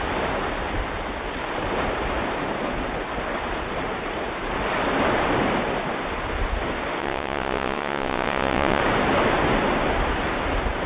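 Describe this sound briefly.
Recorded ocean surf.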